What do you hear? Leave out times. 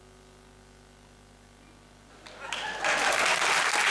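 Audience applauding.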